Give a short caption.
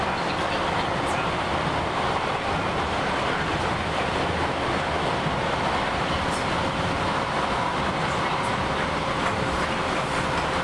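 Light-rail car running at speed, heard from inside the cabin: a steady rumble with a thin, steady whine and a few faint clicks.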